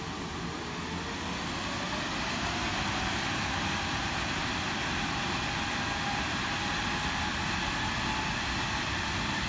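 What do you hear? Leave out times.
Rolls-Royce Trent 895 turbofan on a Boeing 777 spooling up in a high-power ground run.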